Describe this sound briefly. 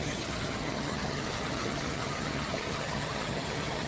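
Water of a stream rushing over rocks: a steady, even hiss.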